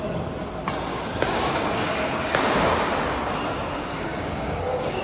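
Badminton rackets striking a shuttlecock during a rally: a sharp hit about half a second in, another half a second later, and a louder hit about two seconds in, with a short burst of noise after it.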